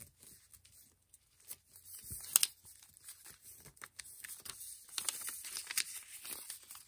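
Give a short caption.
Sheet of thin kami origami paper being folded and creased by hand: irregular rustling and crinkling with sharp crackles as folds are pressed flat.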